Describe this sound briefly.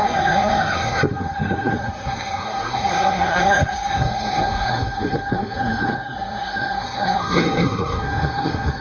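Covered hopper cars of a slow freight train rolling past, their wheels squealing against the rails in long, high-pitched tones that shift and overlap, over a steady clatter of wheels clicking across rail joints.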